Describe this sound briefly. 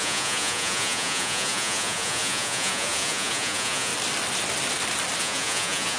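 Heavy tropical downpour: rain pouring down in a steady, unbroken hiss.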